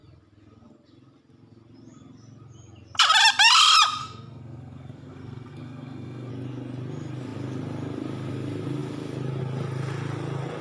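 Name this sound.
junglefowl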